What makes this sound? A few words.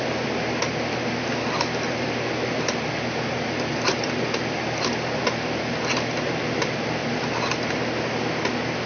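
hiss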